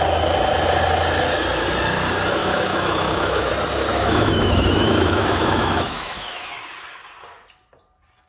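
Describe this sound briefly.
DeWalt reciprocating saw cutting through a car's exhaust pipe.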